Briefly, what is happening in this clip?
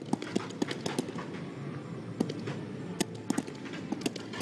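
Mid-level fireworks firing.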